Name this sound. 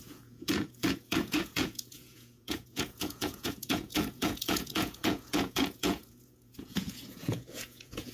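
dirt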